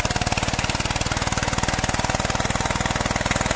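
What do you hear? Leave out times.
VST Shakti power tiller's single-cylinder diesel engine running steadily under load while its rotary tiller turns the soil, the newly replaced clutch engaging and driving the rotor.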